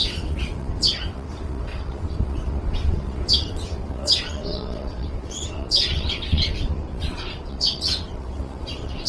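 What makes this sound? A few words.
songbird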